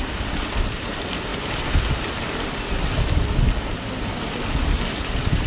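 Wind buffeting the microphone in uneven gusts, over a steady rushing hiss.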